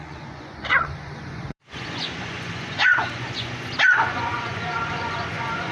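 Young francolins calling: three short, sharp calls about one, three and four seconds in, followed by a thin, steady cheeping. A brief gap of dead silence falls just before two seconds.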